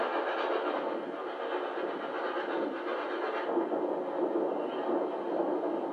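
Steady rushing noise of passenger trains running at speed on parallel tracks, wheels on the rails and air rushing past, heard from a carriage window. It is replayed videotape sound through a television speaker, with no deep bass.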